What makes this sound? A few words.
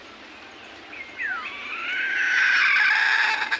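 junglefowl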